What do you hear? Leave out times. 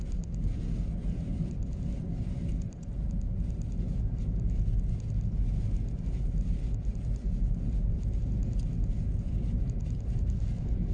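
Steady low rumble of a vehicle driving on a snowy highway, heard from inside the cab: road and engine noise with some wind noise.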